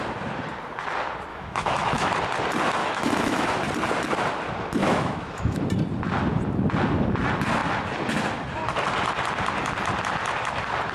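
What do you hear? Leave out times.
Battle-reenactment gunfire from blank-firing rifles and machine guns: a steady exchange of shots and rapid bursts.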